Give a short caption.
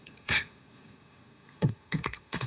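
Computer keyboard being typed in short bursts of a few keystrokes, including space and return presses, with pauses between the bursts.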